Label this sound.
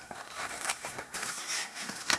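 scissors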